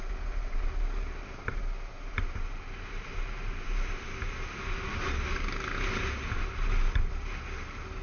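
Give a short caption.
Kawasaki KLR 650's single-cylinder four-stroke engine running as the bike rides a rough dirt road, its pitch rising and falling with the throttle a few times, over a heavy low rumble, with a few short knocks.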